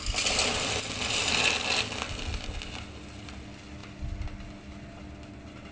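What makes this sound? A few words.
pasta pouring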